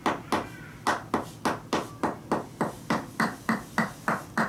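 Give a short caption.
Tok sen massage.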